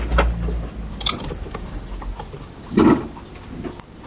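A few faint metal clicks and taps as a vernier caliper's jaws are set against steel gauge pins seated in the dovetail of a steel tool post holder, about four light contacts spread over a few seconds.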